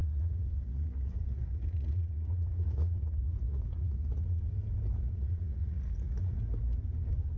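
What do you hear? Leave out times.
Vehicle engine running as it drives.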